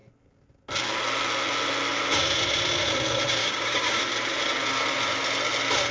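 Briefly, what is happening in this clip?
Elite personal blender, its cup pressed down onto the motor base.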